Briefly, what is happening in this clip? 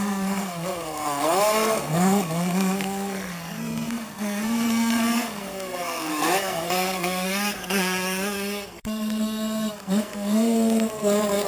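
Youth motocross bike engines racing, their pitch repeatedly rising and falling as the riders accelerate, shift and back off.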